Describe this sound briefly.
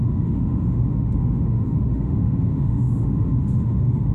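Airliner cabin noise on the landing approach: a loud, steady low rumble of the engines and airflow, with a thin steady whine on top.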